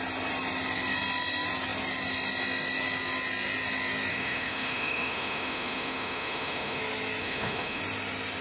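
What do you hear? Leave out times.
Electric angle grinder running steadily against wood: a constant high whine over a grinding hiss.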